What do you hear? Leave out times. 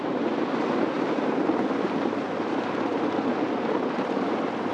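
Eurocopter AS332 Super Puma helicopter hovering with a slung load, its main rotor and twin turboshaft engines running in a steady, unbroken drone.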